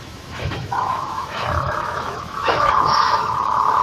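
Sound-equipped LED lightsaber humming steadily while it is swung, with a swing swoosh swelling near the end.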